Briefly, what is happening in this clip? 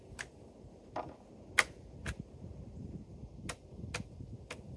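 Hammer striking a chisel to clean up mortise notches in a white oak timber.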